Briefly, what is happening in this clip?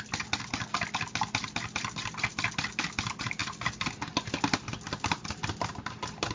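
Two eggs being beaten by hand in a small bowl.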